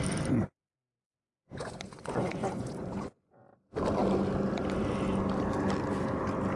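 Steady wind-and-water noise on an open fishing boat with a low hum under it and a few light clicks. It drops twice to dead silence for about a second.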